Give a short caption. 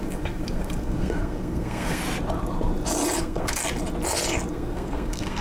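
Close-up eating sounds: chewing and biting on noodles and braised chicken.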